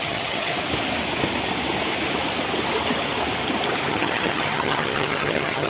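Flowing stream water running steadily, an even rushing hiss.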